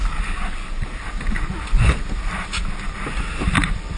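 Wheels of a gravity luge cart rolling slowly over a concrete track with a steady low rumble and some wind on the microphone, and a knock about two seconds in and a sharper one near the end.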